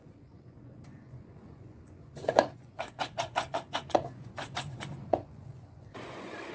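Raw julienned potato sticks being handled in a stainless steel bowl: about a dozen quick light knocks and clatters against the steel over some three seconds. A steady hiss comes in suddenly near the end.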